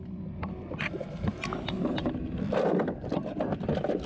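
Irregular clicks, knocks and scrapes of fishing gear being handled on a plastic fishing kayak while a landing net is readied to land a hooked fish. There are two louder, longer bursts of handling noise, about three seconds in and again near the end.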